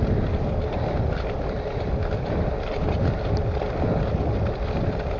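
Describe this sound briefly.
Wind buffeting the microphone of a handlebar-mounted camera on a bicycle riding along a tarmac road, in uneven low gusts, with a steady hum underneath.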